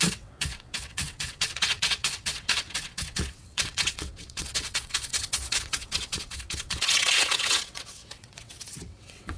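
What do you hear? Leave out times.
Rapid dry ticking and paper rustling as transfer gold leaf on its paper backing is pressed and dabbed with brushes onto a metal plate and the backing is peeled away.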